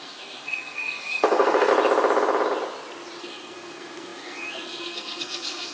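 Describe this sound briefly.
Woodland songbirds singing.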